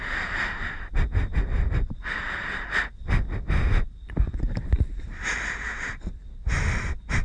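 Breathy whispering and breaths close to a dummy-head binaural microphone, coming in short hissy phrases with pauses, mixed with light clicks and rubs of the dummy head's ears being touched.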